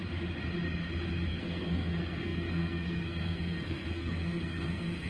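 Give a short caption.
Freight train of hopper wagons rolling past, a steady rumble of wagon wheels on the rails with a low hum.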